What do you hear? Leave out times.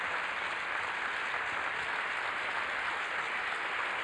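Large audience applauding steadily, the clapping merged into one even, unbroken ovation.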